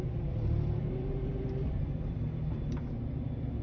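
Forklift engine running steadily, heard from inside its cab, with a higher whine over the low hum that dips briefly just after the start. A single sharp click about three seconds in.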